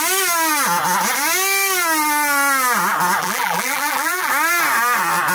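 Two-stroke chainsaw running while it cuts through a coconut palm trunk. The engine's pitch keeps sagging and rising again as the chain bites into the wood and frees up, with several quick dips near the middle.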